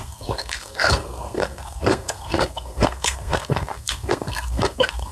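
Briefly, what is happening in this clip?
Close-miked chewing of beef curry and rice, with a steady run of short, wet mouth clicks throughout.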